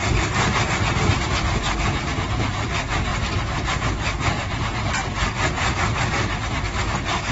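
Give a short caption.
A makeup brush rubbing back and forth over the cheek in quick repeated strokes, a soft scratchy brushing, applying bronzer or contour.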